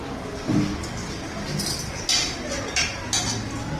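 A metal serving spoon knocking and clinking against aluminium cooking pots and a plate as food is dished up: a soft knock near the start, then three short, sharp clinks in the second half.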